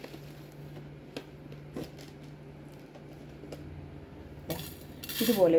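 Scattered light clinks of a metal spoon against a stainless steel bowl as dried rosemary leaves are measured in, with a short dry rustle near the end as the leaves go in.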